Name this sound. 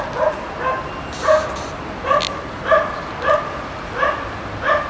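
kitten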